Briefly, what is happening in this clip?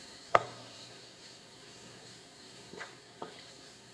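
Wooden spatula stirring and scraping a chicken-and-onion filling in a nonstick frying pan, mixing the garam masala through, with irregular knocks against the pan.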